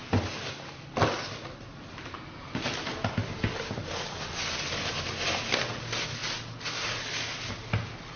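Handling noise from unpacking: two sharp knocks early on, then a clear plastic bag crinkling and rustling for several seconds as it is pulled off a portable air compressor.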